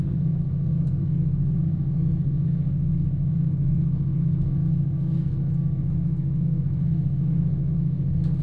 大武鄉南迴鐵路, Dawu Township, Taitung County - Train news broadcast sound
In the train carriage, Train news broadcast sound